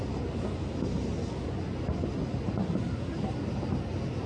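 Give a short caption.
Fireworks display heard from a distance: a continuous rolling rumble of shell bursts.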